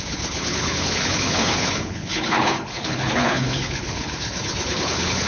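An old fire truck's engine running at low speed under load as the truck creeps up onto a flatbed trailer, picking up briefly about halfway through.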